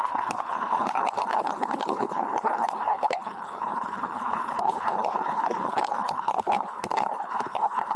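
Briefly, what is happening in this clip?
Rushing river current heard underwater through the camera: a constant muffled gurgle, with many sharp clicks and knocks throughout.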